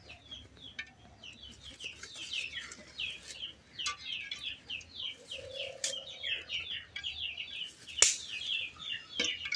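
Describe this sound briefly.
Small birds chirping all through, in many quick downward chirps.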